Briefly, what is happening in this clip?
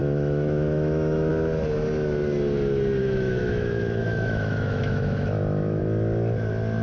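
Junior supermoto motorcycle engine heard from the bike itself at race pace, its pitch climbing as it is revved up and dropping away when the throttle is shut, over and over through the lap.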